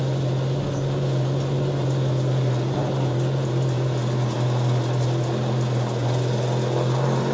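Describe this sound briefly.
Late model stock car's V8 engine running steadily at low speed on a tyre-warming run.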